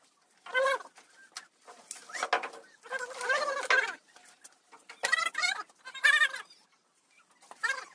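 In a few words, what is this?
bird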